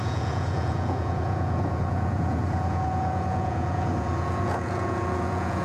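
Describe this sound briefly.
Class 68 diesel locomotive, its Caterpillar V16 engine running with a steady deep drone as the train moves past with its coaches.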